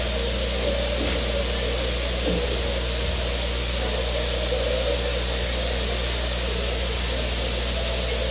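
Steady room tone: a constant low hum under an even hiss, with no ball strikes or other sudden sounds.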